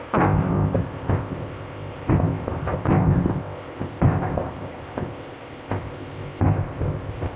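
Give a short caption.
Distant aerial fireworks shells bursting.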